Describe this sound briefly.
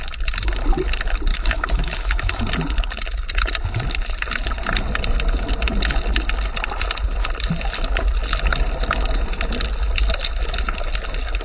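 Underwater sound heard by a submerged camera moving over a reef: a steady low rumble of moving water with constant fine crackling clicks throughout.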